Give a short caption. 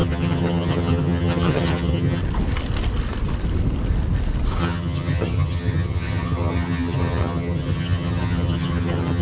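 Mountain bike riding heard from a bike-mounted camera: wind buffeting the microphone over a steady rumble of tyres and frame on a dirt trail.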